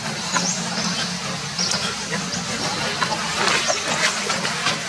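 A few short, high-pitched animal chirps scattered over steady outdoor background noise and a low hum.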